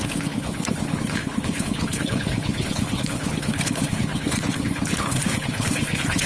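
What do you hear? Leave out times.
A steady, low engine drone like a motor idling.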